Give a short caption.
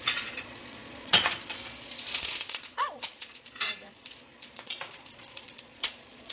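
Crabs and shrimp frying and sizzling in a hot stainless steel pan, with scattered clinks and knocks of utensils and the pan.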